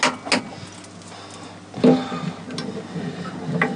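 Handling noise: two sharp clicks near the start, a single louder knock about two seconds in, and another click near the end, with faint rattling in between.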